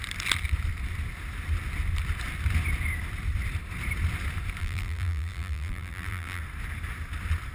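Wooden krňačka sled sliding fast down a packed-snow track, its runners hissing and scraping over the snow. Wind rumbles on the microphone, with a few sharp knocks, the loudest about half a second in and another near the end.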